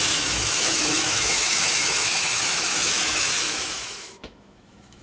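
Steady hiss of steam from the SECR P-class tank engine Bluebell pulling its train, played from a 1970 vinyl LP recording. It fades out about three and a half seconds in and ends with a single click.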